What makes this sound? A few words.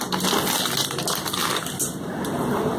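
foil wrapper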